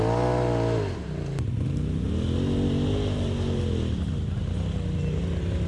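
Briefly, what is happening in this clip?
Polaris RZR side-by-side engines revving up and down over and over as they crawl over rocky ledges.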